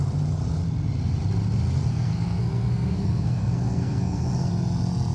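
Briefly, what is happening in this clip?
Engines of several demolition derby cars running and revving together in a steady, loud din.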